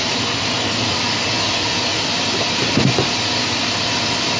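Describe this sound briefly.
Kitchen knife chopping raw shrimp on a wooden cutting board.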